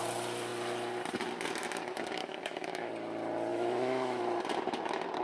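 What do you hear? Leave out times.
Rally cars passing at full speed on a gravel stage, one after another, three loud passes in all. Between the peaks the engines rev up and down through quick gear changes.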